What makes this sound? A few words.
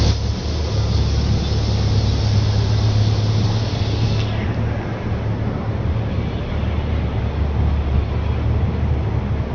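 car engine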